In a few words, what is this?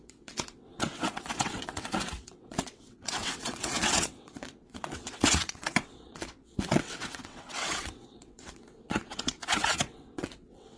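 card pack wrapper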